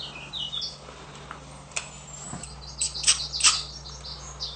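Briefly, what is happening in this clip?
Short hissing puffs of a small aerosol spray can.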